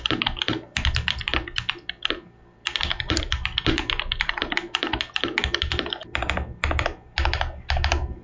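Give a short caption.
Fast typing on a Freebird 60 60% mechanical keyboard with linear switches, in dense runs of clacky keystrokes.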